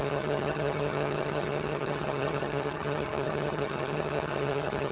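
Forklift engine idling steadily, heard from inside the cab, with an even low pulsing and a steady hum.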